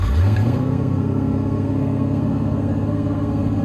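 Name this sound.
boat engine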